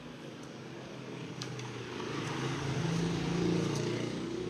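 A motor vehicle's engine passing by, growing louder to a peak about three and a half seconds in and then easing off. A few light clicks of plastic toy dishes being handled sound over it.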